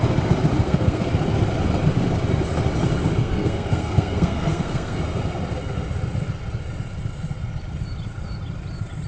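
Indonesian passenger train's coaches rolling past on the rails, a steady rumble of wheels on track that fades over the last few seconds as the end of the train moves away.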